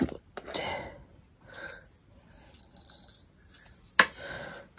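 A few faint taps of a diamond painting drill pen on the canvas, one near the start and one about four seconds in, with soft hissing noise in between.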